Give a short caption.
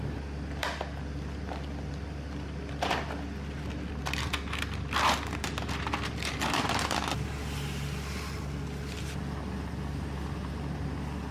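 Stiff plastic food packaging being handled and its film lid peeled off a tray.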